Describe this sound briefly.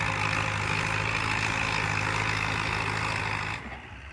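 Antique farm tractor engine running hard and steady, hitched to the pull sled.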